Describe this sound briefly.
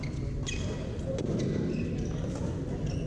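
Badminton rally: rackets striking the shuttlecock several times, sharp hits echoing in a large hall, with short squeaks of court shoes over a steady background din of the hall.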